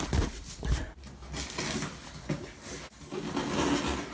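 Cardboard parcel being handled and its packing tape cut open: faint scraping and rubbing, after a sharp knock just after the start.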